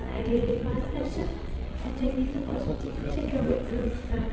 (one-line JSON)
{"title": "Airport of Blagnac, Blagnac, France - Voice in a airport of Blagnac, Blangnac, France.", "date": "2016-12-21 09:00:00", "description": "A female voice invites passenger to go to a specific gate, people are talking and waiting for the check in. French people are talking near me.", "latitude": "43.63", "longitude": "1.37", "altitude": "160", "timezone": "GMT+1"}